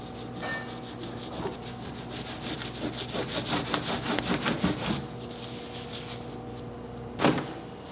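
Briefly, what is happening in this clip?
Microfiber cloth rubbing back and forth over a carved mirror frame in quick scrubbing strokes, buffing Rub 'n Buff into the gilding.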